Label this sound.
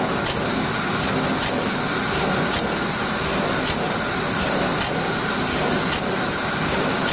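steam locomotive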